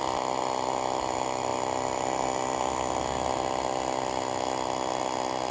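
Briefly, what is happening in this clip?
WORX WU326P 1010 W corded rotary hammer drilling into a block of stone in hammer-drill mode, its motor running steadily under load the whole time. The bit draws itself into the stone under light one-handed pressure.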